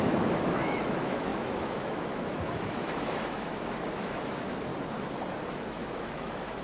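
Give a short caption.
Sea surf: waves washing and churning in a steady noisy wash that slowly dies down.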